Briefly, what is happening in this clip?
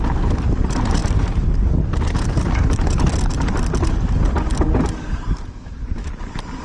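Downhill mountain bike descending a rocky, leaf-covered dirt trail at speed: a constant rush of wind on the microphone, with the tyres rolling over dirt and stones and the bike's chain and frame rattling over bumps in many quick knocks.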